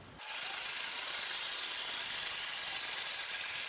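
Milling machine table being hand-cranked along its leadscrew, heard sped up ten times: a steady, high-pitched rushing whir that starts about half a second in.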